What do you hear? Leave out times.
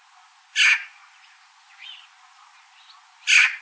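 Eurasian magpie calling.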